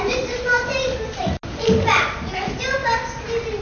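Children's voices talking, with a sudden brief cut-out of all sound about one and a half seconds in.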